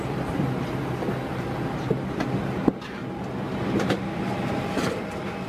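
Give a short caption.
Airbus A320 cabin noise with the aircraft on the ground: a steady low hum of ventilation.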